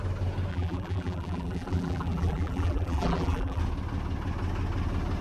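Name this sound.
motorcycle exhaust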